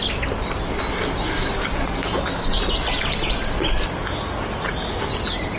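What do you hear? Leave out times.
Birds chirping and singing in quick series of rising and falling notes, with a few short clicks of a metal fork against a plate while eating.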